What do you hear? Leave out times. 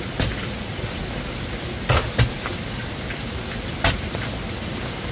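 Hoe chopping into hard, dry clay soil.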